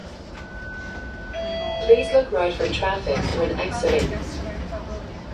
Soundscapes > Urban
TTC Streetcar announcement reminding riders to "Please Look Right for Traffic Before Exiting" on a 506 Carlton streetcar. Recorded with iPhone 14 Pro Max, on September 27 2025.